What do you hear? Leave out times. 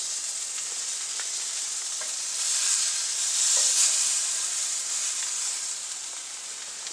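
Burger patties sizzling and frying in a pan over an open wood fire, a steady hiss broken by a few short clicks and scrapes as the patties are handled.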